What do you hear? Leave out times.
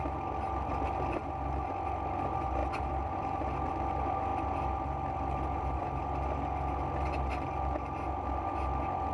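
ATV engine running steadily while riding on a dirt road, with heavy low rumble from the ride.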